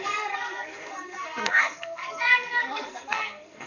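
Children's voices chattering and talking over each other, with one short click about one and a half seconds in.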